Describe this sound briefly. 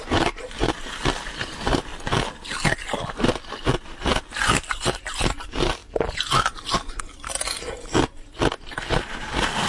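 Thin, brittle ice being bitten and crunched in the mouth, a fast, dense crackle of breaking ice throughout, along with a metal spoon scraping ice shards off the block.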